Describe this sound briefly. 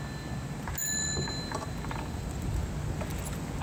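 Adaptive tricycle rolling along an asphalt path: faint tyre noise with scattered light clicks. Two spells of a thin, high, steady ringing tone come in.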